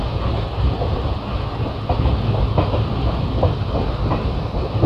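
Passenger train running through a station yard, heard from on board: a steady low rumble with irregular clacks of the wheels crossing rail joints.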